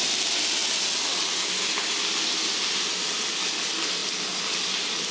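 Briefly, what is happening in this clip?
Chicken skewers sizzling steadily on a hot ridged grill pan.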